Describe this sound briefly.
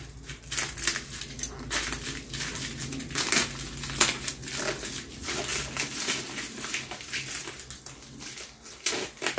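Plastic shipping mailer and its packing being torn open and handled: irregular crinkling, crumpling and tearing with many sharp crackles.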